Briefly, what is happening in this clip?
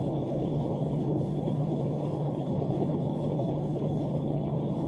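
Steady engine and road drone inside a semi truck's cab on the highway.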